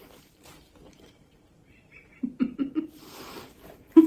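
A woman chewing crab meat with her mouth closed, faintly at first, then making short stifled hums in her throat: a quick run of four about halfway through and a louder single one near the end. It is a held-back 'mmm' of enjoyment.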